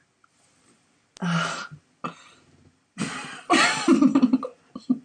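A person laughing hard in breathy, cough-like bursts: one short burst about a second in, then a longer fit about two and a half seconds in that breaks into a quick run of pulses.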